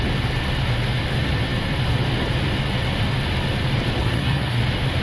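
Steady flight-deck noise of an Airbus A321neo on short final approach, with gear down and full flaps: an even rush of airflow over a low engine hum, with no distinct events.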